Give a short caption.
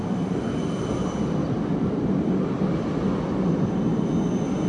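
Red Siemens Combino low-floor tram running past on street track.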